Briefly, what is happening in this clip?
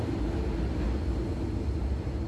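MTR M-train electric multiple unit running through the station without stopping: a steady rumble that slowly fades as the rear car goes by.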